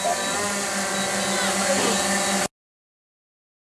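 Steady buzzing whine of a small quadcopter drone's propellers as it hovers, with faint voices in the background; the sound cuts off abruptly about two-thirds of the way in.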